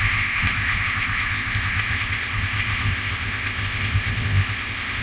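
Airflow buffeting the microphone of a camera on a hang glider in flight: a steady rushing wind noise with a low, unevenly pulsing rumble.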